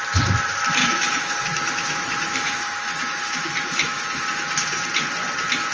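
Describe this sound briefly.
Automatic ice cream stick loading and box filling machine running.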